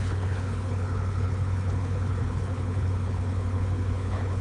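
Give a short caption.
A swarm of honeybees buzzing in a steady, continuous drone.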